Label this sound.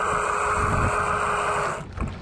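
boat engine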